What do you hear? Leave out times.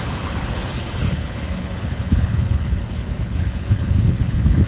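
Boeing 737 MAX's CFM LEAP-1B turbofan engines passing close on final approach.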